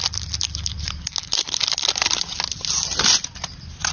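Clear plastic wrapping being torn and peeled off a plastic shampoo bottle: a dense run of crinkling crackles, with one loud rip a little after three seconds in.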